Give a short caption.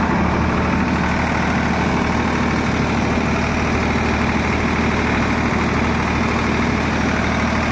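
Farmtrac 50 tractor's three-cylinder diesel engine running steadily at about 1500 rpm with no load, held at a fast idle for a fuel-consumption test.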